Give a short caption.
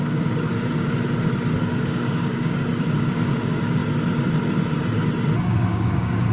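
A steady low mechanical hum with a constant faint tone, like a motor or fan running.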